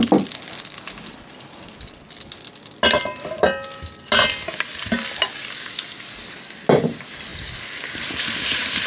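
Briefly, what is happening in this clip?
Hot oil sizzling in an enamelled cast-iron Dutch oven as oxtail pieces are browned. Metal tongs clink and knock against the pot and a glass bowl.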